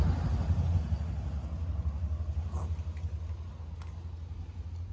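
A car going past on the road, its engine and tyre noise loudest at the start and fading away, over a steady low rumble.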